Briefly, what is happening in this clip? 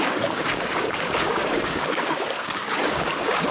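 Lake water lapping and splashing along the hull of a moving kayak, a continuous wash broken by many small sharp splashes and drips.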